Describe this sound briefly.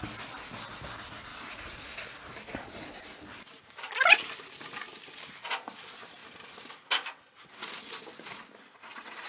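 Paste wax being rubbed by hand onto the underside and runners of a wooden crosscut sled: a soft, steady rubbing with a few light knocks.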